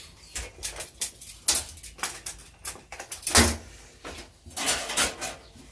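Scattered clicks and knocks of metal handling at a Weber Summit Charcoal kettle grill as its hinged steel lid is lowered shut, with one louder knock about halfway through.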